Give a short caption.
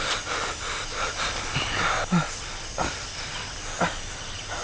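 Soft fabric rustling and a few scattered small clicks as a hand searches the top pocket of a camouflage jacket, over quiet outdoor background noise.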